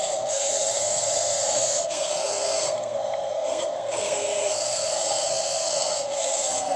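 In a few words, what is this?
RC excavator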